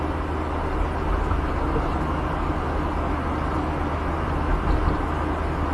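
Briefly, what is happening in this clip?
Car running, heard inside the cabin through a dash cam.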